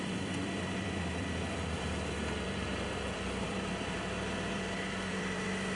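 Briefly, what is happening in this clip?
Kubota combine harvester's engine running steadily at working speed, a loud even drone.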